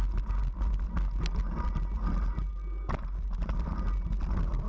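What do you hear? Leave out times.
Mountain bike (a Specialized Enduro) riding fast downhill over a rocky dirt trail, heard from a camera on the handlebars. A heavy low rumble of wind and vibration on the camera runs under a dense rattle of clicks and knocks from the tyres, chain and frame bouncing over stones.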